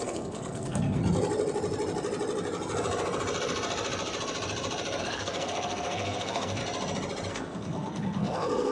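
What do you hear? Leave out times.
Multi-head computerised embroidery machine with sequin attachments stitching at speed.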